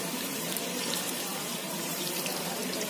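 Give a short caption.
Chicken spring rolls deep-frying in hot oil, a steady sizzle, with a few short metal clicks of the tongs turning them in the pan.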